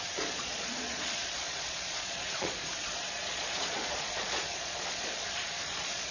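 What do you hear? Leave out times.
Kitchen tap running steadily into a sink of salted water and chopped collard greens, with light splashing as hands stir the leaves.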